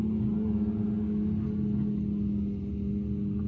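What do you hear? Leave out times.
Off-road buggy engines running hard at a steady, high drone as they climb a sand dune.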